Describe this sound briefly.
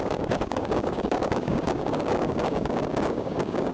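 Strong wind buffeting the microphone, a loud steady rushing with constant crackling gusts, over the roar of heavy storm surf breaking.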